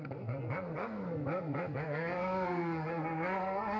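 Yamaha XJ6's 600 cc inline-four engine running through a loud aftermarket exhaust while riding. The revs fall, rise and fall through the middle, then climb steadily near the end.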